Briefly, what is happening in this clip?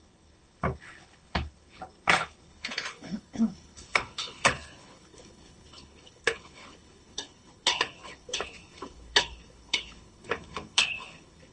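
Kitchen work clattering in sharp, irregular knocks: a knife on a wooden chopping board, chopped onion scraped off the board into a stainless steel pot, and metal pots and a utensil knocking on a gas hob.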